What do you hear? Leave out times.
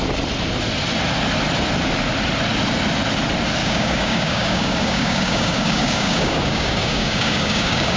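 A vehicle engine running steadily with a constant hum.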